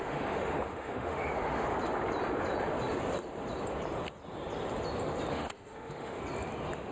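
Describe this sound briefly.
Fast-flowing floodwater of the Weiße Elster river rushing, a steady dense rush broken by a few short dips.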